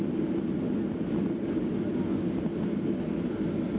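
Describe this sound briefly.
Steady, even cabin rumble of a Boeing 737-800 rolling along the runway after touchdown, engine and wheel noise heard from inside the cabin.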